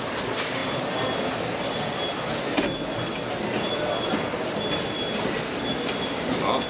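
ITK glass passenger elevator running with a steady rumble, its automatic sliding doors opening near the end. A sharp click about two and a half seconds in, and a faint high beep repeating about once a second.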